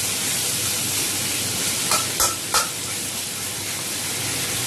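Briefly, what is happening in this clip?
Whole raw shrimp sizzling in hot oil in a wok, stir-fried with a metal spatula that scrapes and clacks against the pan at irregular moments over a steady frying hiss.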